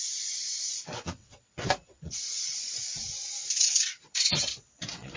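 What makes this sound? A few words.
spray can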